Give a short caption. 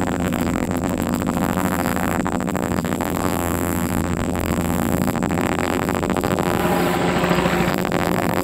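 Propeller engines of the Goodyear airship Wingfoot One, a Zeppelin NT, droning steadily as it flies past overhead.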